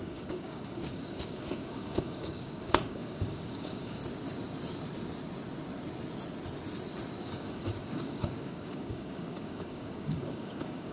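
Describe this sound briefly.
Vegetable peeler shaving the skin off a green papaya: an irregular run of short scrapes and clicks, stroke after stroke, over a plastic cutting board.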